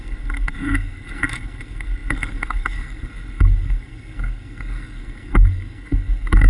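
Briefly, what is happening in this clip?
Gloved hands digging and scraping deep snow away from a stuck snowmobile: irregular crunching and scooping, broken by sharp knocks and thumps of hands and body against the sled.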